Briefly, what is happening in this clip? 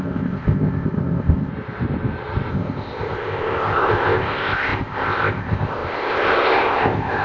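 Boeing 737-8 MAX's CFM LEAP-1B turbofan engines running at taxi power as the jet rolls toward the listener: a steady whine over a low rumble.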